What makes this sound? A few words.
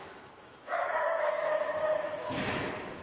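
seesaw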